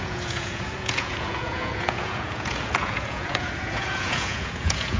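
Ice hockey play: sharp clacks of sticks and puck, about eight scattered through the few seconds, over a steady murmur of rink noise with a voice calling out faintly.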